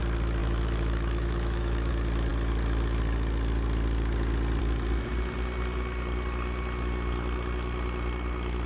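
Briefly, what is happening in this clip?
Fiat 615 DT tractor's diesel engine running steadily under load while pulling a three-furrow plough.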